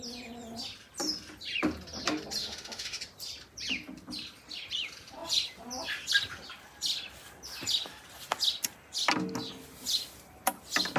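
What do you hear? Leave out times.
Small songbirds chirping over and over in quick, falling chirps.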